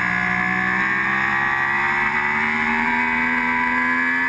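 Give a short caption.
Sport motorcycle engine heard from on board, running at speed on a race track. Its pitch climbs and falls again and again as the bike accelerates and brakes.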